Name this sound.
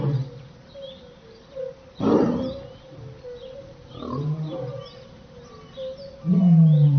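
big cat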